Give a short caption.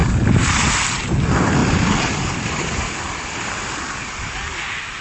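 Wind buffeting the microphone during a ski descent on a groomed piste, with skis hissing over the packed snow. The noise dies down steadily as the skier slows at the run-out.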